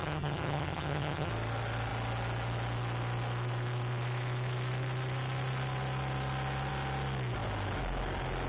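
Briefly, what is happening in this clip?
1987 BMW R80RT's air-cooled flat-twin engine running at road speed, heard close up from the engine bar, over steady wind and road noise.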